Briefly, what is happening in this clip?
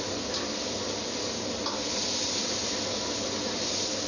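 Stir-frying in a wok over a gas burner: steady sizzling of food in hot oil, with the metal ladle clicking and scraping against the wok now and then, over a steady hum.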